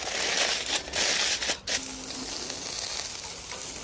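Aluminium foil crinkling and crumpling as it is folded by hand around an apple half, for about two seconds. It then gives way to a quieter, steady sizzle of chicken fillets grilling over charcoal.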